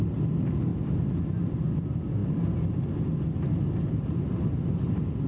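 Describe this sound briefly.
Steady low roar of engines and rushing air inside the cabin of a Boeing 777 on final approach with flaps extended.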